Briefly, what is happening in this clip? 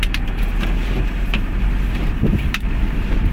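A car driving slowly over a rough, muddy road, heard from inside the cabin.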